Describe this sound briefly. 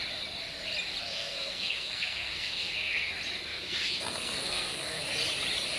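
Steady outdoor insect chorus, a high continuous buzz.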